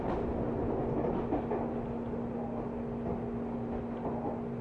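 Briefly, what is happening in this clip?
Onboard running sound of a Seibu 30000 series electric train at speed: steady wheel-on-rail rumble with a constant hum and occasional clicks. The air conditioning adds a little noise.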